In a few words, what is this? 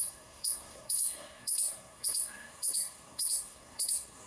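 squirrel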